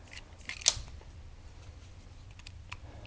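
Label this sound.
screwdriver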